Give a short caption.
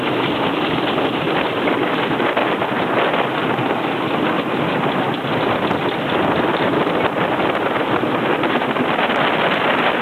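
Onboard a wooden roller coaster train running at speed: wind rushing over the microphone mixed with the train's steady rattle and clatter along the wooden track.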